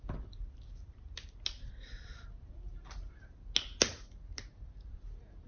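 Close-up eating sounds from a seafood boil: a scatter of about seven sharp clicks and cracks, with a short crunch about two seconds in.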